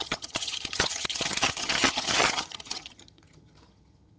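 Foil wrapper of a 2015 Topps Premier Gold soccer card pack being torn open and crinkled by hand: a dense crackle with sharp clicks for about three seconds, then it stops.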